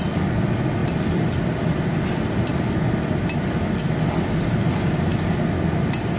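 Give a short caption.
Okra being stir-fried in a nonstick wok.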